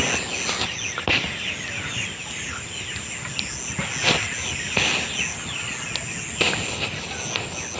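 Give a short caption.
Firecrackers burning in a small fire on the ground: irregular sharp cracks.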